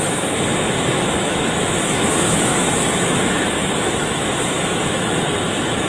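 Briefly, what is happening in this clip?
Ocean surf breaking and washing up on a sandy beach: a steady rushing noise that swells a little now and then.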